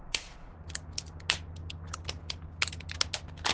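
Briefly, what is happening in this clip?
The plastic case of a Dynon SkyView backup battery pack being cut open by hand, giving irregular clicks, cracks and snaps of plastic.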